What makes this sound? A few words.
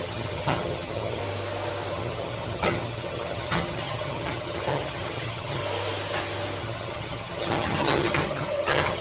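kitchen items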